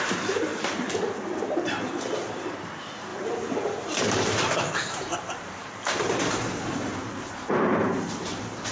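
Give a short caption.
Pigeons cooing.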